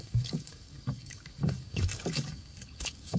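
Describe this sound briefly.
Potatoes being washed by hand under water poured from a plastic bottle: irregular splashes and dripping as the water hits the potato and hands, with rubbing on the wet skins and soft knocks as potatoes are picked up and set down on the ferns.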